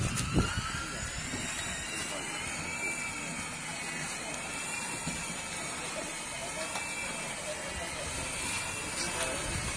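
Lely Vector automatic feeding robot driving along the feed alley: a steady machine hum with a faint whine that wavers gently in pitch.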